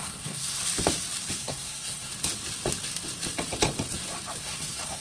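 Fried rice with salted octopus sizzling in a wok, stirred with a wooden spatula: a steady sizzle with irregular scrapes and knocks of the spatula against the pan.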